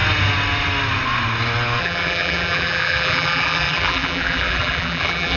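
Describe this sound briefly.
Two-stroke racing kart engine on a flying lap. It holds a high pitch along a straight.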